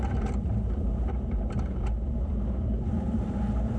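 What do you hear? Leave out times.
Vehicle engine running steadily while driving over sand tracks, with a heavy low rumble throughout.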